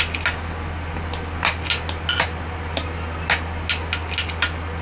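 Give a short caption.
Scattered light clicks and taps of small metal and plastic office-chair parts being handled and fitted by hand.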